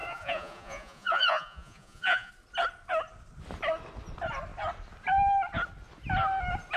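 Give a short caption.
Hunting hounds barking and yelping in a rapid, near-continuous string of short calls.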